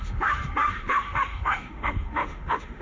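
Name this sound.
dog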